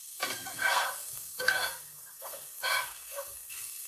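Grated carrot and chopped onion sizzling in hot oil in a frying pan, being sautéed, while a spoon stirs them with a few louder scrapes against the pan.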